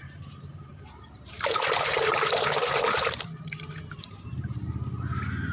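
Water splashing and pouring in a bucket for about two seconds, starting about one and a half seconds in. A low rumble comes up near the end.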